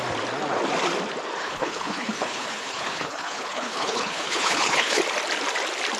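Hooked trout splashing and thrashing at the surface of a shallow river as it is led into a landing net, with a sharp splash at the start, over the steady rush of flowing stream water.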